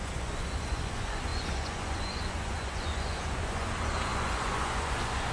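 Steady outdoor background noise: a low, fluctuating rumble under an even hiss, with a few faint, short high chirps in the first half.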